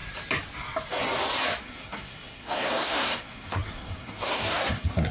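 Four short rasping, rubbing noises about a second and a half apart, with soft light knocks between them near the end.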